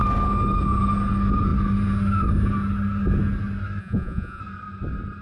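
Eerie horror-film score drone: a low sustained hum under a thin, slightly wavering high tone, with a few soft irregular ticks, fading toward the end.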